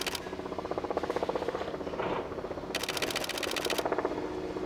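Stainless-steel 7000 series electric train creeping in to stop. It gives a fast, even rattle over a steady hum, with a short burst of hiss at the start and another about three seconds in.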